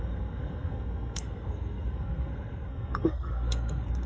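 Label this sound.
rumble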